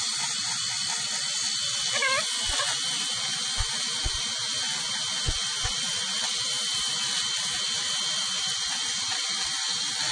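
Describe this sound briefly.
Chainsaw running and cutting into a log, played back at double speed so it sounds like a steady, high-pitched buzz.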